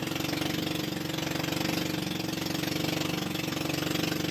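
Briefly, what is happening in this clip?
Engine of a motorized outrigger boat (bangka) running steadily at constant speed, with a steady hiss of water and wind over it.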